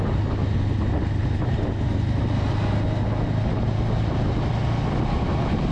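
Motorcycle engine running steadily at cruising speed, a constant low hum under road and wind noise.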